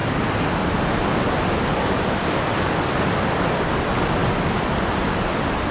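Steady rushing noise of a windy coastal rainstorm, even throughout, with no break.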